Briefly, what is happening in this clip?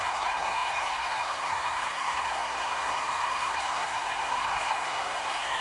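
Studio audience applauding and cheering, steady and slowly easing off.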